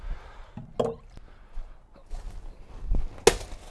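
A big chunk of ice dropped and smashing on the ground: one sharp, loud crack about three and a half seconds in, after a smaller knock about a second in.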